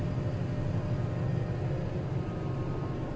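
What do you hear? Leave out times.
Claas tractor engine running steadily under load, driving an Özen İş Kobra hay chopper off its PTO in 540 economy mode while creeping through the field, heard from the tractor cab. A constant low drone with a faint steady whine from the machinery, without change.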